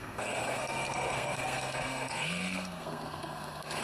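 A radio-controlled model airplane's motor running with a steady high-pitched whine over a low hum, revving up briefly about two and a half seconds in, then cutting off abruptly near three seconds. A single sharp click comes just before the end.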